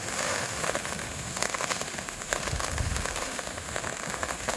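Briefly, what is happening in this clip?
Outdoor patter of light rain, a steady noisy hiss full of fine ticks, with a faint steady high-pitched hiss above it. Irregular low rumbles hit the microphone.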